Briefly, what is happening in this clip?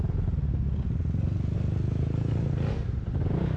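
Honda LEAD125 scooter's single-cylinder engine running on the move, with heavy, rumbling wind and road noise on the microphone.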